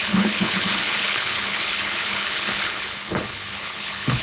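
Ground beef frying in a non-stick pan, with a steady sizzling hiss, as a wooden spoon stirs it. The spoon knocks twice against the pan in the second half.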